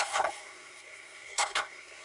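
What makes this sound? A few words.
angle grinder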